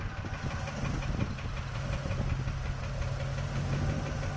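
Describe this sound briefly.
International Scout's IH V8 idling hot with a rapid ticking and knocking noise that comes and goes, which the owner suspects is a failed camshaft bearing or rocker assemblies running dry.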